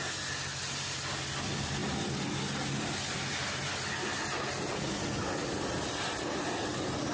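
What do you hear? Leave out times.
High-pressure car-wash wand spraying water into an engine compartment: a steady hiss of spray spattering off the engine, with a constant low hum underneath.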